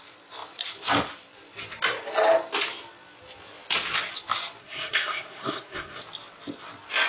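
Irregular knocks, clicks and rustles of tools and a small cardboard box of solder wire being picked up and set down on a wooden tabletop, the loudest knock about two seconds in.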